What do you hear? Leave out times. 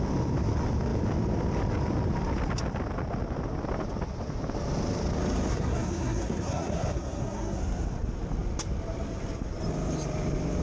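Go-kart engine running hard, its pitch climbing again and again as it accelerates out of corners and dropping as it eases off, with wind rushing over the microphone.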